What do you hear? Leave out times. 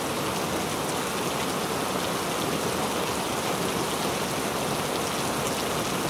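Steady, even hiss like rain falling, with no distinct events.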